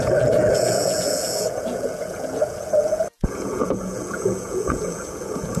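Underwater ambience picked up by a diver's camera: a steady, muffled rush of water with a few clicks. The sound breaks off for a moment about three seconds in.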